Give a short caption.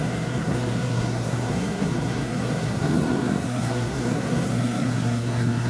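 A motor running steadily.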